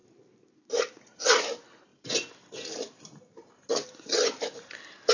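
Metal spoon scraping and stirring dry, sugared crumbs of fermented-flour snack in a round metal pan, in short uneven strokes that begin about half a second in, with a faint ring from the pan.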